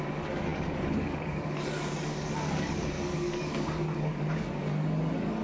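Scania L94UB city bus's engine and ZF automatic transmission running under way, heard from inside the passenger cabin as a steady low drone whose note climbs slightly near the end. A thin high whine starts sharply about one and a half seconds in and slides down in pitch.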